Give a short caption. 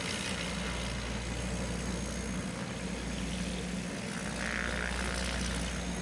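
Piper PA-34-220T Seneca's twin turbocharged piston engines running steadily at taxi power, propellers turning, as the plane taxies away.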